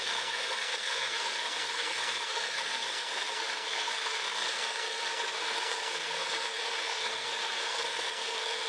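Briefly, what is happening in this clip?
Countertop blender running steadily at full speed, blending fruit and almond milk into a smoothie.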